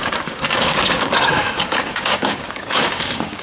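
Metal wheeled stretcher trolley rattling and clattering as it is pushed over paving, a run of irregular clicks and knocks with a sharp knock a little after two and a half seconds in.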